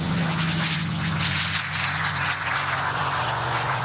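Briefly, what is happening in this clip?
CAC CA-18 Mustang's Packard Merlin V-12 engine at takeoff power as the fighter lifts off and climbs away.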